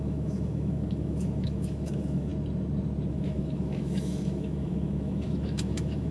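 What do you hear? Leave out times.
Eating sounds: chewing, and small scattered clicks of a plastic fork in a foam takeout container, over a steady low hum.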